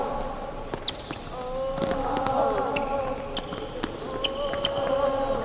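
Women volleyball players warming up on an indoor court: sharp knocks of balls being hit and bouncing, brief sneaker squeaks on the floor, and players' voices calling out in long, drawn-out tones.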